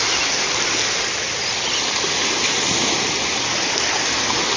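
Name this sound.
surf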